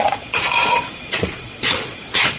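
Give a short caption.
A spoon scraping and knocking a chopped mushroom-and-bean salad out of an earthenware bowl onto a plate: a run of short, irregular scrapes and taps.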